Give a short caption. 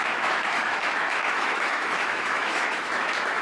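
Audience applauding.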